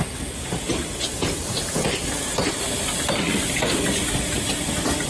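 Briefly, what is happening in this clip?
Train running along the track.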